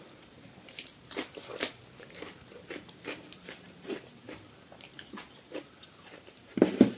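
Close-miked eating sounds from a person chewing a mouthful of rice and dal: soft, wet mouth clicks and smacks, two sharper ones about one and a half seconds in. A louder wet squelch comes about six and a half seconds in.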